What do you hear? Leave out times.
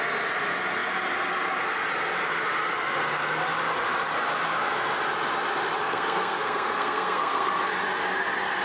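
Ford Mustang doing a burnout: the engine is held at steady high revs while the rear tyres spin and screech against the pavement without letting up.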